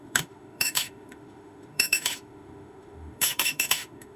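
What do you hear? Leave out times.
A utensil scraping and clinking against a frying pan as ratatouille is scooped out and dropped into a baking dish.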